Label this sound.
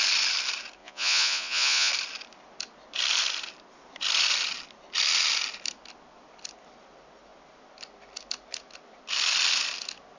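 RC car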